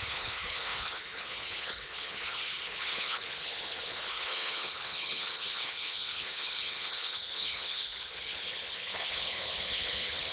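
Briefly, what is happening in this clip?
Electric angle grinder grinding the steel blade of a forged cleaver, metal on metal.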